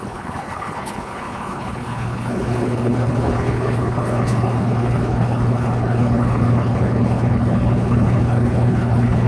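Ship's machinery hum that swells in about one and a half seconds in and then holds steady and low-pitched.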